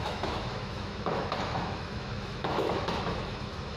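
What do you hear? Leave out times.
Boxing-gloved punches landing on an Everlast heavy bag, thuds coming in irregular bunches of one to three hits, over a steady low hum.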